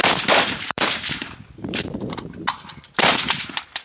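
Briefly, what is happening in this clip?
Rapid-fire string on a high-power rifle firing line: the shooter's 16-inch M4-style .223 carbine and the AR-type service rifles beside it fire shot after shot, often two or three close together.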